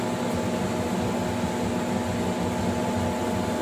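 Steady low machine hum with a faint hiss, unchanging.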